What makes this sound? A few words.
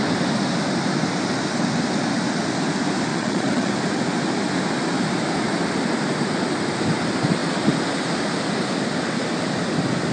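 ocean surf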